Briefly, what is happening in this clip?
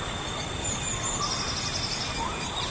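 Wild birds calling with many short rising chirps, over insects.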